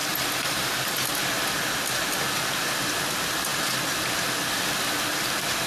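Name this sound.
handling noise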